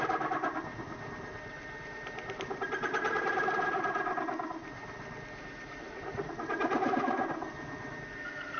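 A large step drill in a mini mill, turning at about 500 RPM, cutting through a metal plate: three loud bouts of rattling cutting noise, each one to two seconds long, with the machine running more quietly in between.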